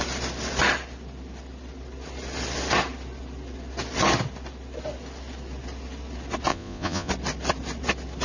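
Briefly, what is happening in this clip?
Chef's knife chopping an onion on a wooden cutting board.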